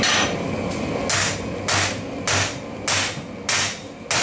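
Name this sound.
hammer on anvil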